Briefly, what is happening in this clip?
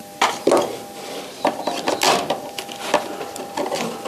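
Cordless drill driving screws into wooden beams.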